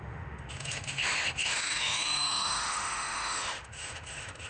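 Milwaukee cordless drill running in a couple of short bursts, then one longer run of about two seconds, its motor whine bending up and down in pitch as the trigger is worked.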